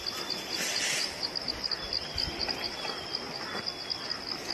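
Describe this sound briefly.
An insect chirping steadily in a rapid, even, high-pitched pulse, faint, with a few soft clicks and rustles from the grazing ox's movements.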